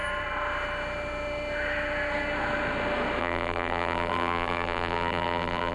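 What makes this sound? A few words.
machinery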